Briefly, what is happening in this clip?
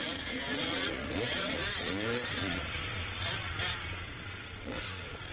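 Dirt bike engine close to the microphone, its revs rising and falling over and over as the throttle is opened and rolled off, with wind rushing over the helmet-mounted microphone.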